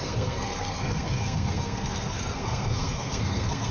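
Inside a vehicle cruising on a wet highway: a steady low rumble of engine and tyre noise with a light hiss above it.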